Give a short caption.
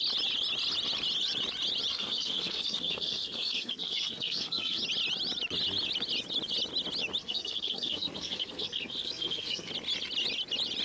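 A flock of baby chicks peeping without pause, many high, rapid cheeps overlapping into a dense chorus.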